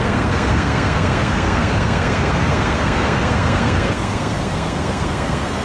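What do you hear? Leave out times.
Muddy floodwater in flash flood, rushing over a waterfall and down a swollen river: a steady, loud rush of water.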